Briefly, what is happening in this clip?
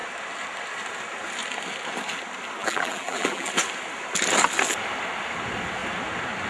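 Steady rush of river water.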